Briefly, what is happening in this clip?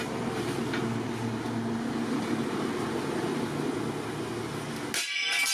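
Sharp metallic clanks of a sledgehammer and a steel disc-plough blade knocking together.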